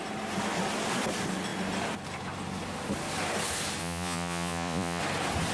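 Wind and breaking waves around a sailing yacht beating into a rough sea, with spray dashing against the boat in several sudden surges, over the steady hum of the yacht's engine.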